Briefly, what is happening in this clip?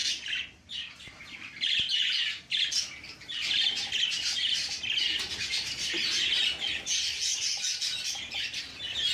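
Exhibition budgerigars chattering and squawking continuously, many quick chirps overlapping.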